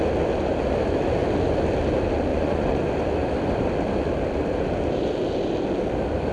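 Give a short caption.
Taotao CY150 scooter riding at town speed.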